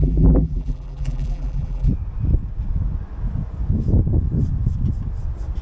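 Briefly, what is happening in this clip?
Hand tools working at a steel lintel on brickwork.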